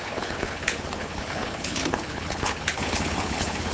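Toyota Land Cruiser engine idling with a steady low rumble, overlaid by a series of sharp clicks and clanks from a steel pipe farm gate being handled.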